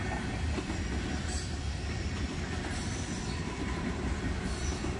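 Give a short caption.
Freight train cars, tank cars and covered hoppers, rolling past at speed.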